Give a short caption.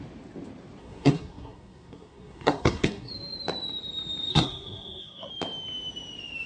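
Fireworks display: aerial shells bursting in sharp bangs at irregular intervals.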